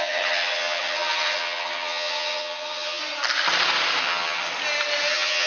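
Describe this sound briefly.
Ice rink ambience: indistinct voices echoing around the arena.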